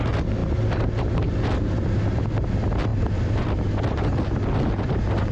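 Heavy wind buffeting the microphone in uneven gusts over a steady low drone.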